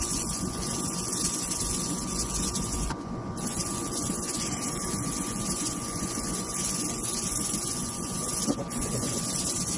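800-grit sandpaper rubbed by hand over a plastic headlight lens, dry-sanding off its rough, yellowed surface: a steady scratchy hiss that breaks off briefly about three seconds in and again near nine seconds. A thin steady hum tone sits underneath.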